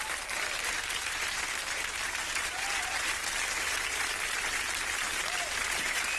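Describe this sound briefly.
Concert audience applauding steadily, with a few scattered voices calling out in the crowd.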